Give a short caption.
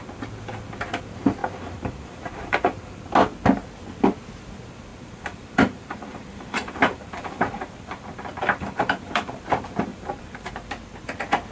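Plastic pry tool working along the seam of an Xbox One console's plastic case: irregular sharp clicks and snaps as the case's clips are forced apart.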